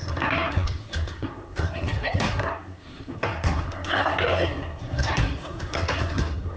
Humlebæk, Danmark - football table
Krogerup students playing on the football table at the bar